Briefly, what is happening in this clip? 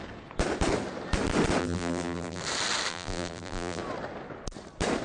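Jorge consumer firework battery firing shot after shot: sharp bangs of bursting shells over a dense crackle.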